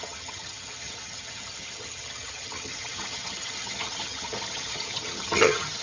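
Mutton and tomatoes simmering in oil and juices in a wok over a gas flame, a steady faint bubbling and crackle. Near the end come two loud, sudden knocks a little under a second apart.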